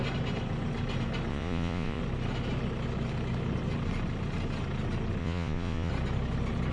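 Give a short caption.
A farm machine's engine running steadily, a low rumble heard from inside the cab.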